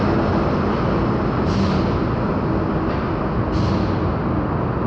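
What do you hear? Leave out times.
Metro train pulling out of the station and running off into the tunnel, its running noise slowly fading.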